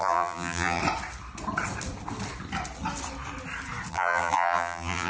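English bulldogs barking at each other while they tussle: a sharp bark at the start, quieter calls and scuffling, then two sharp barks in quick succession about three and a half seconds in.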